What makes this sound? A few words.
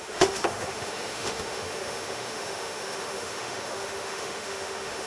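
handling noise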